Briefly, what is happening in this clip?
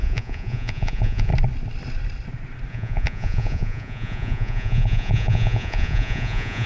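Skis running down a groomed piste: a steady hiss and scrape of ski edges on snow, with low wind rumble on the camera's microphone.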